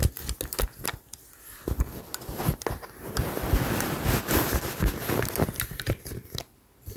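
Handling noise close to the microphone: a string of irregular clicks and knocks with rustling, busiest in the middle and briefly dropping away near the end.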